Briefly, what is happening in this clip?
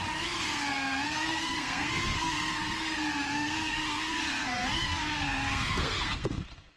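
GEPRC CineWhoop FPV quadcopter's motors and ducted propellers whining, the pitch rising and falling with the throttle, heard from the drone's onboard camera.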